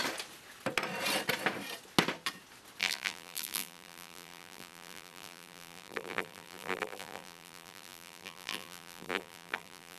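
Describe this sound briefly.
Irregular metallic clanks and knocks as chrome-plated steel axle halves and spindle parts are set down and shifted on a steel welding table.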